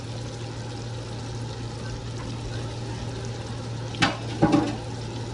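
Food deep-frying in a pot of hot oil: a steady, busy sizzle and bubbling. A low hum runs under it, and two short sharp sounds break in a little over three and a half seconds in.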